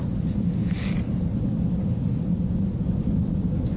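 Steady low rumble of a Proton rocket's first-stage engines, heard from far off as the vehicle climbs toward maximum dynamic pressure.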